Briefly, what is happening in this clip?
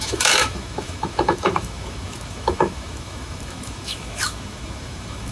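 Masking tape being pulled off its roll and pressed by hand around a wooden didgeridoo: scattered crackles and light ticks.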